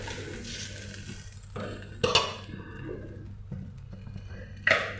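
Metal spoon stirring rice in a stainless-steel pot over the heat, with a faint sizzle that fades about one and a half seconds in. Three sharp knocks of utensil against pot or container: at the start, a little under halfway, and near the end.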